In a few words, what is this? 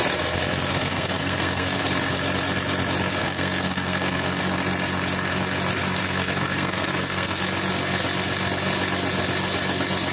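impact driver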